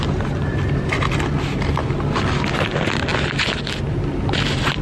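A Dr Morepen blood pressure arm cuff being wrapped and fastened around the upper arm: its fabric and hook-and-loop fastener give a run of short, irregular rasps and scratches, loudest in the middle.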